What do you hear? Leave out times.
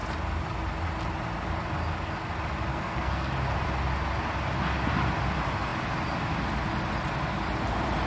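Steady low rumble of background road traffic, with a faint constant hum.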